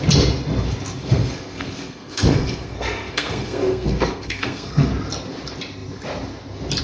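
Close-up eating sounds of fufu and vegetable soup eaten by hand: chewing, lip smacking and fingers being licked, with scattered clicks and soft knocks, the sharpest about half a second in.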